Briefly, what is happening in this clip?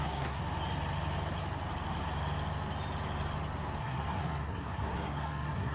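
Bulldozer's diesel engine running steadily at a constant pitch.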